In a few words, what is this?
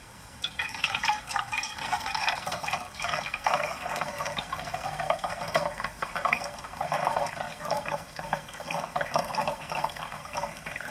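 water pouring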